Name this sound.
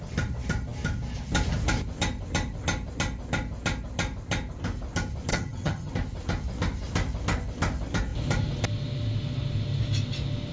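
hammer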